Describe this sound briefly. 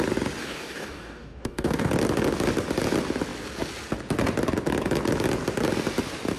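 Fireworks display going off: rapid, overlapping bangs and crackling from many aerial shells, coming in waves.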